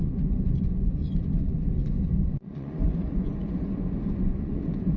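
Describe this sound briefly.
Steady low rumble of a vehicle on the move: engine and road noise.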